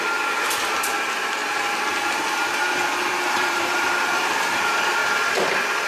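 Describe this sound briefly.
Proscenic 820S robot vacuum cleaning a hardwood floor: a steady motor and suction hum with a thin high whine held over it. A few sharp knocks break in along the way.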